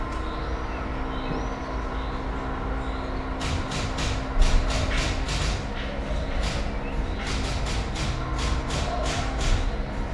rewriting 18 textual fragments, written at Karl Liebknecht Straße 11, Berlin, part of ”Sitting by the window, on a white chair. Karl Liebknecht Straße 11, Berlin”
window, typewriter, evening yard ambiance